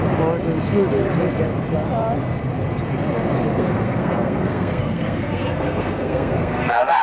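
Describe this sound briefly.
Airbus A340-600 four-engine jet airliner flying low overhead.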